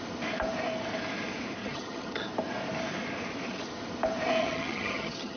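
Chopped herbs scraped off a wooden cutting board with a wooden spatula into a copper pot, with four sharp knocks against the pot, each followed by a short ring.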